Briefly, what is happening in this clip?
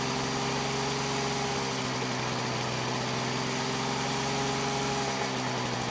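Victa V35 Commando two-stroke lawn mower engine running on its freshly rebuilt G4 carburetor. Its speed steps up and down several times.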